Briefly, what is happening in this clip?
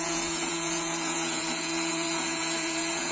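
Angle-grinder motor of a homemade electric grass cutter running steadily as it cuts dry grass, a constant high whine over a lower hum. Its pitch sags slightly now and then.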